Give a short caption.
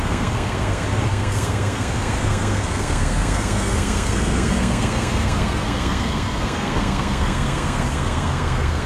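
City street traffic: car and bus engines running and passing on the road.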